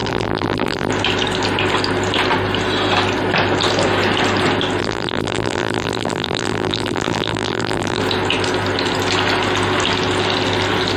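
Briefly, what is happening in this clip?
Egg-battered eggplant frying in hot oil in a non-stick pan.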